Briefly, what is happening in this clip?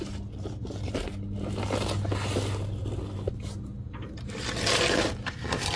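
Scraping and rubbing as a clutch cable is worked into place under a car, past the exhaust headers.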